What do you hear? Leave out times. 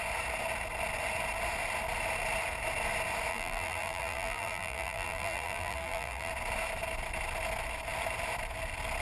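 BMW R1200GS Adventure motorcycle's boxer-twin engine running at a steady cruising pace on a dirt road, mixed with steady wind and road noise.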